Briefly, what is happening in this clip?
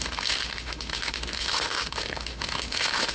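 The foil wrapper of a 2020 Panini Prizm baseball card pack crinkling and tearing as it is handled and opened. The crackle rises in three louder swells.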